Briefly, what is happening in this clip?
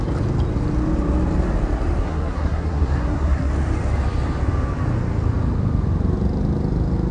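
Ride-along sound from a Honda scooter: steady engine, road and traffic noise as it rides.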